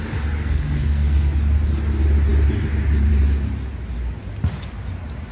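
Low engine rumble of a passing motor vehicle, building and then fading out about three and a half seconds in. A single sharp click comes near the end.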